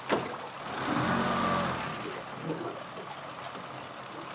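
A boat motor running, swelling louder for about a second starting a second in, over the steady wash of river water. A sharp knock comes just before.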